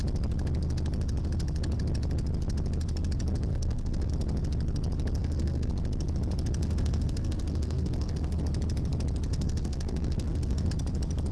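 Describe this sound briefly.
Small fishing boat's engine running at a constant speed: a loud, steady low drone with a steady hiss above it.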